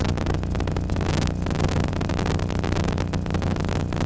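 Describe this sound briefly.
Steady static hiss, thick with fine crackling, over a low electrical hum, with no game sound or commentary.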